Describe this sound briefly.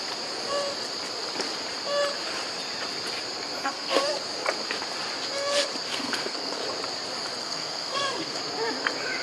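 Steady, high-pitched drone of an insect chorus, with scattered clicks and brief faint chirps over it.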